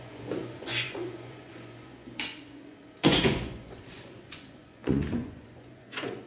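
A few separate dull thumps, the loudest a little past two and a half seconds in and another about four and a half seconds in, over a faint steady low hum.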